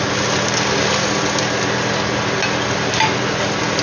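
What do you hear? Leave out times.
A few faint clicks and light scrapes of a spatula against a nonstick frying pan as an egg omelette is slid out onto a plate, over a low steady hum and hiss.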